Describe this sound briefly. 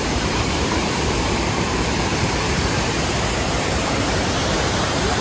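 Steady rushing of water spilling over small limestone cascades between the natural pools.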